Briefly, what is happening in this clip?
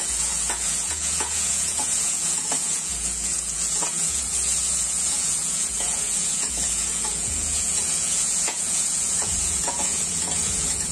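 Sliced onions frying in oil in a stainless steel pressure cooker, a steady sizzle, with scattered clicks and scrapes as a perforated steel ladle stirs them against the pot.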